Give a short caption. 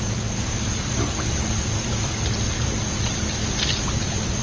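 Boat on calm water.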